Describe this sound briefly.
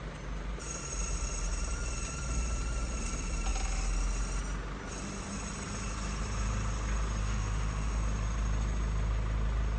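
Truck engine running at low speed, heard from inside the cab as the truck rolls slowly along.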